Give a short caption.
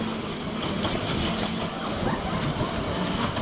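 Children's ride-on train rolling around its track, the small cars rattling and clicking as they go.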